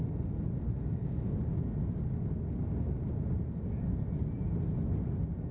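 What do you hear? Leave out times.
Steady, loud low rumble inside the cabin of an Airbus A330-200 taxiing on the ground: engines at low taxi power and the undercarriage rolling over the taxiway.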